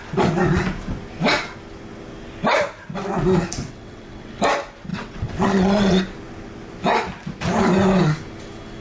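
Miniature poodle barking and growling in play: about six sharp barks, each followed by a growl lasting up to a second, in a bout of excited post-walk zoomies.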